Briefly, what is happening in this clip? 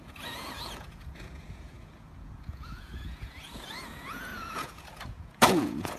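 Brushless electric motor of a Traxxas Slash 2WD RC monster truck whining, rising and falling in pitch as the truck accelerates and lets off over dirt jumps. It is punctuated by several sharp knocks of the truck landing.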